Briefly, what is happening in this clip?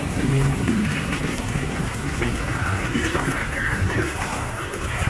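Fountain water trickling and splashing as small jets fall onto stone discs in a shallow pool, with distant voices of passers-by.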